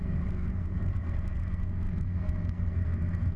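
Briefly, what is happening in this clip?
Car engine and road noise heard from inside the cabin while driving.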